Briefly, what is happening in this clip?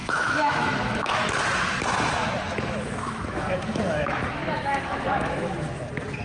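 Pickleball paddles striking a plastic ball and the ball bouncing on a hard indoor court.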